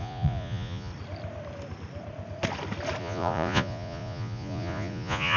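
A bird calling over and over in short, low, honking notes, about eight of them spaced irregularly. A few sharp clicks come in the middle, and a brief louder burst of rustling noise follows about five seconds in.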